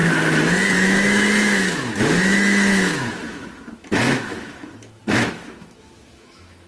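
Countertop blender motor running on a mix of whisky and cola. It is switched off and straight back on just after one and a half seconds in, then winds down and stops. Two sharp knocks follow, about a second apart.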